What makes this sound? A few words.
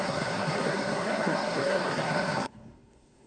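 metal lathe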